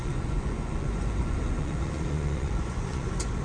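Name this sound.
truck engine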